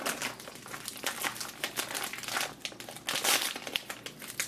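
Plastic bag crinkling as hands handle the frozen squirrel pieces inside it, in a run of irregular crackles.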